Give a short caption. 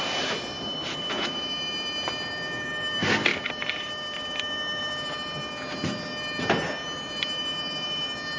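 Wind tunnel fan running: a steady rush of air carrying a high whine of several steady tones, broken by a few short louder bursts.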